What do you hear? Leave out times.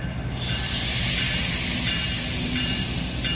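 GE ES44AC diesel-electric locomotive running with a steady low rumble.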